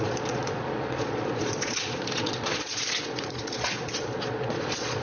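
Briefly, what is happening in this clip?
Knife and hands working half an onion on a plastic cutting board.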